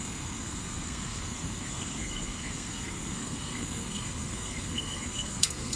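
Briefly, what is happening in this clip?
Steady high-pitched insect drone over low background rumble.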